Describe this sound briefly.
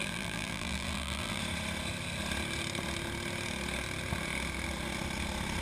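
Stock four-stroke racing kart engine running hard at speed, heard close up from onboard. Its steady note rises and falls a little through the laps.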